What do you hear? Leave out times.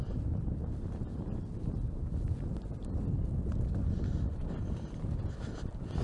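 Fat tires of an electric recumbent trike rolling over a leaf-covered dirt trail: a steady low rumble with irregular small knocks from roots and bumps, and wind on the microphone.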